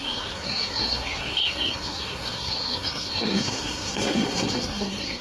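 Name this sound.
model airplane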